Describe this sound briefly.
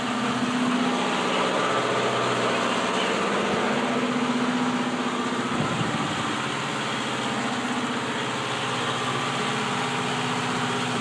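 An engine running steadily aboard a flooded boat, with a constant hum and hiss.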